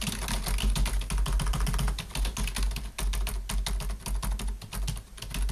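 Logitech K400 wireless keyboard's non-mechanical keys being typed on rapidly: a dense, steady run of quick key clicks, not very loud at all.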